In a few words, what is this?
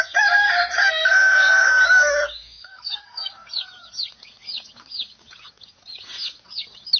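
rooster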